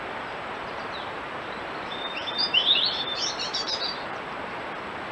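A small songbird sings one quick phrase of high chirping notes about one and a half seconds in, over a steady hiss.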